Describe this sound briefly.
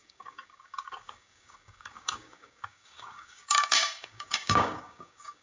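Small metallic clicks, taps and scrapes of brass toaster parts being fitted together and a screw being turned with a screwdriver.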